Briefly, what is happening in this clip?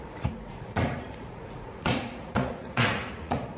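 About nine sharp knocks on the panels of a flat-pack IKEA Songesand side table, at uneven intervals, as the upright panel is knocked down onto the base panel to seat its dowels and connector screws in the pre-drilled holes.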